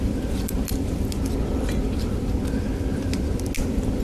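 A few light, sharp clicks, two close together about a second in and one near the end, over a faint steady low hum.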